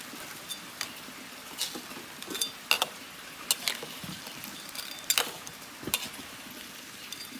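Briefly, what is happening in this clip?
A spatula stirring crabs in a wok of simmering coconut-milk gravy, with irregular sharp knocks and scrapes of the spatula against the wok and the crab shells over a steady low bubbling.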